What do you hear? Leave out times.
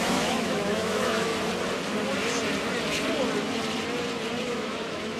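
Several dirt-track midget race cars running together in a pack. Their engine notes overlap and rise and fall as the drivers get on and off the throttle through the turns.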